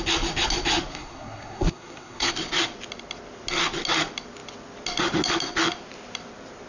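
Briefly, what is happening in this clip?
Lemon being zested on a metal rasp grater.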